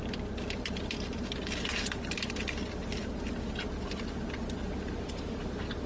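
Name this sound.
paper wrapper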